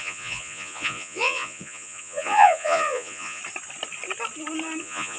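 A few short, wordless vocal sounds from a person's voice, sliding up and down in pitch, over a steady high hiss, with light splashing from piglets in a shallow water basin.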